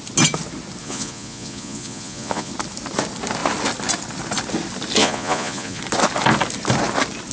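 Wood fire crackling, with irregular sharp pops from the burning logs; the loudest pops come about half a second in and again near the end.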